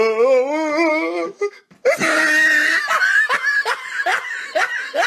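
Boys laughing hard: a long, wavering laugh, then after a brief break a high-pitched burst of laughter broken into quick repeated ha-ha pulses.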